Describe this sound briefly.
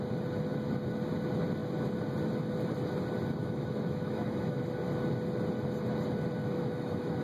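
Cabin noise of a Boeing 737-800 on final approach, heard from a window seat over the wing: a steady rush of air and engine noise with a steady whine from its CFM56 turbofans.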